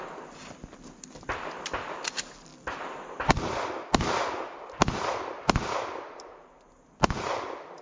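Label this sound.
gunshot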